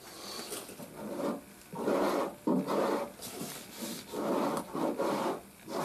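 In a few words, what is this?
file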